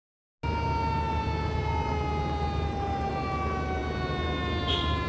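Fire engine siren sounding as the truck approaches, one long tone falling slowly in pitch over a low engine rumble; it cuts in about half a second in.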